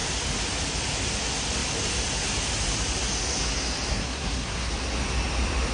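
Steady rushing noise with a deep rumble underneath, even and unbroken.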